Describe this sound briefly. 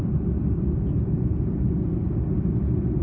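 Airbus A330-300 jet engines running at climb power just after takeoff, heard inside the cabin as a steady, loud low rumble.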